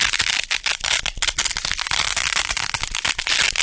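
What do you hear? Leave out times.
Wide hook-and-loop (Velcro) strips being pulled apart again and again.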